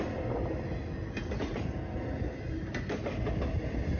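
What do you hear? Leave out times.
Empty intermodal spine cars of a freight train rolling past close by. The wheels clank in an uneven, continuous stream over the rails, and a thin, high wheel squeal rides over the rumble.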